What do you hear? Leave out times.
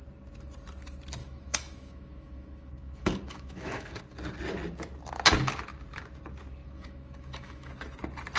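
Stiff clear plastic blister packaging being handled and opened: crinkling and crackling with scattered clicks and snaps.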